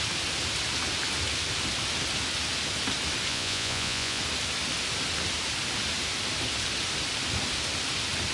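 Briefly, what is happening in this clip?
Steady rain falling: an even hiss, with a few single drops ticking out of it now and then.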